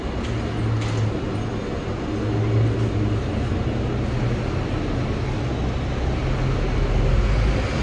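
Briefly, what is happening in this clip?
Steady low rumble and running noise of a moving public-transport vehicle, a metro train or bus.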